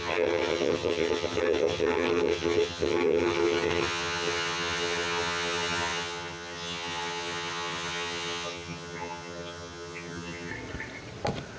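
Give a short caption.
Bathroom faucet running water into an empty soap pump bottle to fill it.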